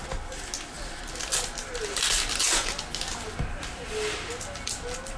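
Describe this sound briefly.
Plastic wrapping crinkling and tearing in several short bursts, as trading card packs are opened.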